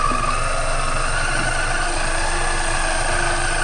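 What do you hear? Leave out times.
Shimano Beastmaster electric fishing reel winding a hooked fish up from deep water, its motor whining steadily.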